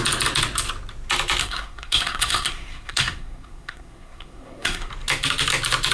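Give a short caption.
Typing on a computer keyboard: uneven bursts of keystrokes with short pauses between them.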